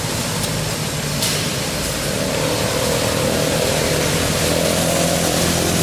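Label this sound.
vehicle engine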